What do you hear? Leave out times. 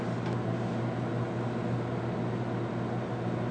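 Steady low hum with a haze of hiss, unchanging throughout.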